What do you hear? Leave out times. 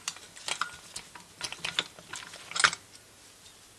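Light clicks and taps of carburetor parts being handled as the float bowl is slid off a CV carburetor.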